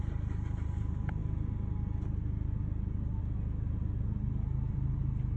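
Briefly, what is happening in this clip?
A steady, low engine rumble runs throughout.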